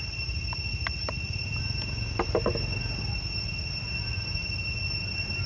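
Sharp clicks and a brief cluster of crackles about two and a half seconds in, from a plastic water bottle a young long-tailed macaque is handling. Under them runs a steady high-pitched whine and a low rumble.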